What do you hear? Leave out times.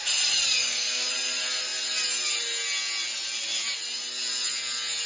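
Small angle grinder with a cutting disc cutting into a compressor's metal casing: two long cuts.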